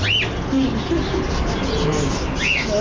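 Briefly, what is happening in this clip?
Caged pet birds calling.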